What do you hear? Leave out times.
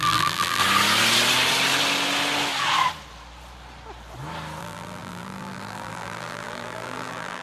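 Jeep Liberty's 3.7-litre V6 revving hard while the rear tyres squeal in a burnout.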